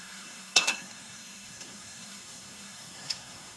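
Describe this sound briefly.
Steel spatula stirring and scraping thick masala paste in a metal pot.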